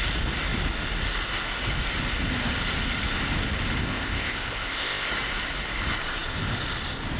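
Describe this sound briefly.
Wind buffeting the microphone over water rushing and splashing along the hull of a Mirror sailing dinghy surfing down a wave.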